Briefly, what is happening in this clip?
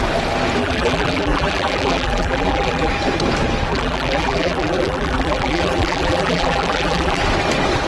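Steady rush of water and wind noise around a kayak on open water.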